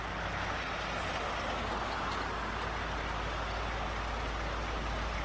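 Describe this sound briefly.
Street traffic: cars driving past and an articulated diesel transit bus running, with a continuous engine and road rumble.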